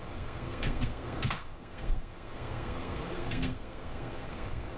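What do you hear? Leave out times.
Keys clicking on a computer keyboard as a short console command is typed: scattered quick clicks over a steady low electrical hum.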